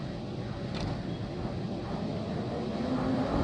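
EP07 electric locomotive pulling away from a stand with its passenger train, a steady rumble that grows louder as it approaches. Near the end a whine comes in and rises in pitch as the locomotive gathers speed.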